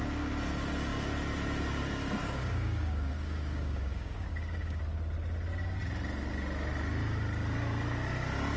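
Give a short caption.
ODES 650 ATV engine running under way, its revs repeatedly rising and falling with the throttle.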